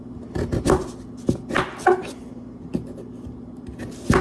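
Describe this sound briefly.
Potatoes being peeled by hand with a paring knife.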